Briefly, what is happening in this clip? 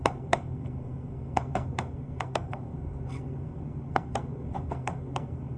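Kitchen knife slicing button mushrooms on a cutting board.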